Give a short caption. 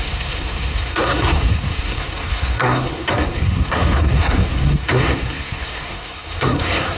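Apples sizzling gently on a Blackstone steel flat-top griddle over medium-low heat.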